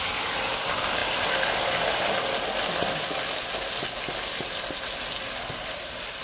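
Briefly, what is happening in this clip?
Marinated chicken pieces dropped into hot mustard oil with mustard seeds in an aluminium pot, sizzling and frying. A brief clink from the bowl comes first.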